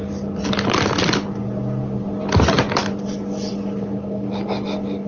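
Thin plastic bag crinkling and rustling as a cat shifts inside it, in a few short bursts, the loudest about half a second in and two more around two and a half seconds in.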